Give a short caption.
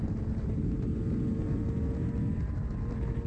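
Sport motorcycle engine on the move.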